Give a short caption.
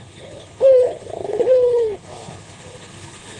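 Zebra dove (perkutut) cooing.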